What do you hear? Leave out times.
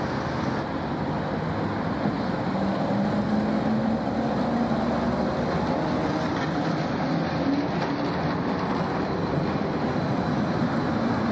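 Vintage freight tram, an old motor car hauling loaded open flat wagons, rolling along street tramway track: a steady running noise of wheels on rail and the moving train.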